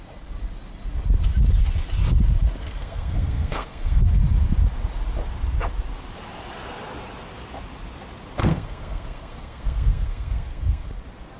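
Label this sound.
car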